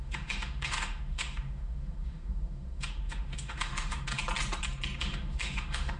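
Computer keyboard being typed on: a short run of keystrokes, a pause of about a second and a half, then a longer, quicker run of keystrokes.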